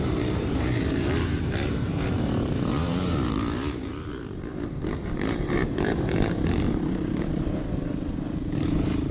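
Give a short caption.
Off-road trail motorcycle engine running under load, its note varying with the throttle.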